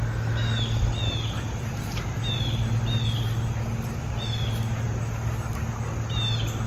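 Small bird chirping: short, high, slightly falling calls, mostly in pairs, repeated about four times over a steady low hum of outdoor background noise.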